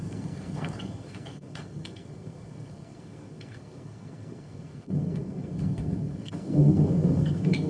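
Rustling and scraping of a plastic-sheathed engine wiring harness being pulled free and moved around the engine bay, with a few light clicks; it comes in uneven stretches and is louder near the end.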